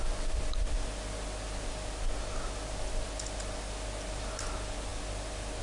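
A few sharp clicks of computer keys and mouse buttons: one about a second in, a quick little cluster around three and a half seconds, and the loudest near five seconds. Under them runs a steady low background hum.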